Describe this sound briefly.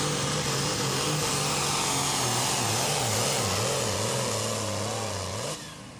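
Hot farm pulling tractor's diesel engine running flat out under load as it drags the weight-transfer sled, its pitch wavering up and down.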